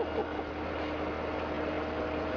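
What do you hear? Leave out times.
An engine running steadily at idle, with a dense steady hiss and hum and no change in speed.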